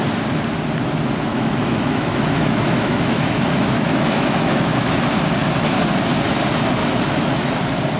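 Steady roar of sea surf breaking on the shore, an even wash of noise with no distinct wave crashes standing out.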